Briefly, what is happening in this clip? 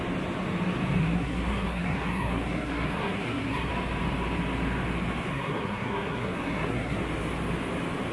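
Steady hum of electric commuter trains standing at an underground station platform.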